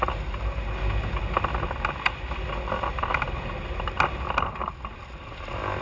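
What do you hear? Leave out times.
Airflow rushing over the microphone of a camera mounted on a hang glider in flight.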